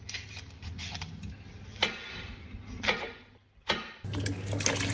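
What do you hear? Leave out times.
Kitchen food-preparation sounds: a potato being peeled, a large knife cutting through lemons onto a cutting board, and dishes and utensils clinking, heard as scattered short knocks and clicks.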